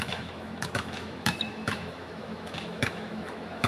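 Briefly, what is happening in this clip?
Basketballs bouncing on a hard outdoor court, many sharp separate thuds through the whole stretch.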